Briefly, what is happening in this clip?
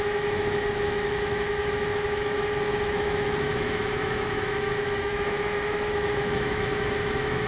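Brushless motors and 6-inch three-blade propellers of an RCExplorer Tri-Mini tricopter, heard from its onboard camera, whining steadily in flight.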